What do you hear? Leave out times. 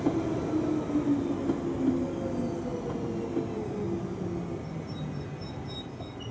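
London Underground 1992 Stock Central Line train braking into the platform: its motor whine falls in pitch as it slows and the running noise dies away as it comes to a stand.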